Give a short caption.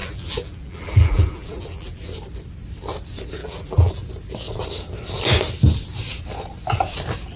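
Clear plastic shrink-wrap being torn and peeled off a Blu-ray box: irregular crinkling and ripping in several separate spells, with short quiet gaps between them.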